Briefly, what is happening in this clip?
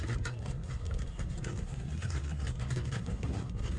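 Bicycle rattling over cobblestones: a steady low rumble packed with rapid clicks and jolts that never lets up.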